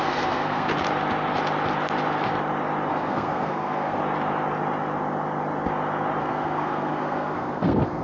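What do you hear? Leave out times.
Steady machine hum with several fixed tones.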